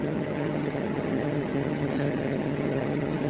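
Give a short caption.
Steady low rumble and road noise of a moving vehicle, even in level throughout.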